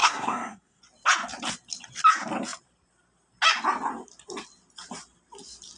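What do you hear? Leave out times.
Two dogs, a Shih Tzu and a Jack Russell terrier puppy, play-fighting with growls and barks: about a dozen short outbursts one after another.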